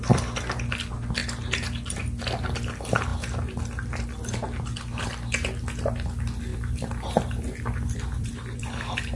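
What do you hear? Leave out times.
Maltese dog eating brown rice soup from a plate: faint wet lapping and chewing, with many small irregular clicks.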